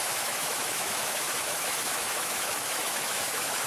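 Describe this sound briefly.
Small stream cascading over rocks.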